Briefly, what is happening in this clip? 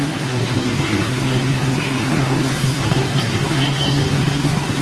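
Outdoor ambience: a steady low hum with a faint even hiss, and a few faint, short high chirps scattered through it.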